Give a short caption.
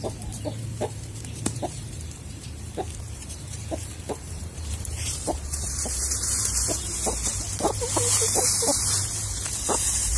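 Domestic hens clucking in short, separate notes as they gather and peck at bread on the ground.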